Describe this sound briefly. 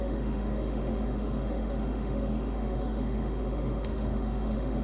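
A steady electrical hum.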